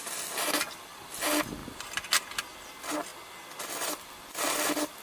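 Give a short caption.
Irregular clinks, taps and scraping from small metal parts being handled and worked by hand, spread unevenly across the stretch.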